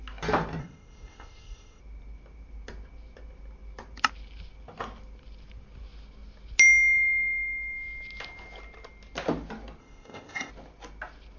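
Scattered clicks and knocks of tools being handled on a workbench, with one bright metallic ding about six and a half seconds in that rings out and fades over about two seconds. A faint steady high tone sounds underneath.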